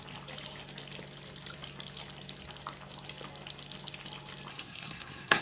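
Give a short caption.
Fish curry simmering in a clay pot, a steady bubbling hiss.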